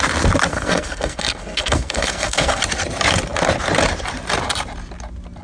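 Clear plastic bag crinkling and rustling, with scraping against cardboard, as bagged action figures are pulled out of a cardboard box. The handling stops about four and a half seconds in, leaving only a faint steady hum.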